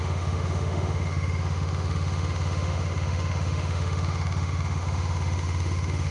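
Honda GX270 single-cylinder four-stroke petrol engine running steadily on a test run, with an even, rapid low beat.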